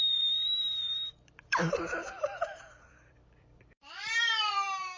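A shrill, steady high squeal that cuts off a little over a second in, then a short wavering cry. From about four seconds in comes a long, drawn-out cat meow that rises in pitch and then holds.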